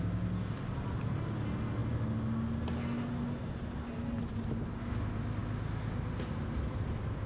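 A lorry's diesel engine running steadily while driving at town speed, with road and tyre noise, heard from inside the cab.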